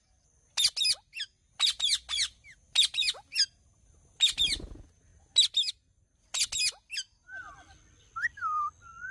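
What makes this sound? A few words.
parakeet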